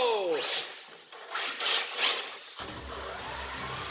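Electric radio-controlled cars driving on a workshop floor: rough, rasping tyre scrubs, then a steady low motor hum from about three seconds in. A drawn-out falling "oh" cry fades out in the first half second.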